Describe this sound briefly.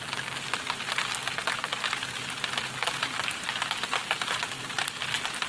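Steady rain pattering, a dense crackle of drops.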